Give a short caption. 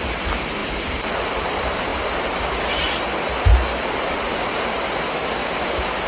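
Steady high-pitched insect chorus.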